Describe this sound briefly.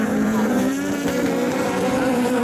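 Engines of several autograss buggies running hard as they race round a dirt track. Their pitch rises and falls through the laps, with two or more engines heard at once.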